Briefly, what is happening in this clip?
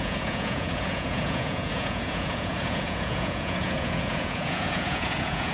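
Kubota DC-105X rice combine harvester's diesel engine running steadily as the tracked machine drives slowly along.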